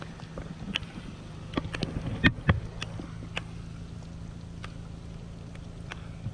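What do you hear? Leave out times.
Heavy rain falling on a wet road, with many scattered sharp taps of drops striking close by, over the steady low hum of a vehicle engine running.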